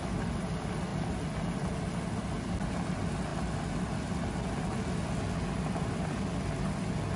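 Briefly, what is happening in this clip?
Steady low rumbling noise from the stove as a pot of adobo simmers, even and unbroken.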